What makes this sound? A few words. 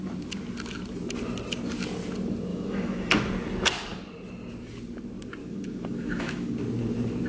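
alarm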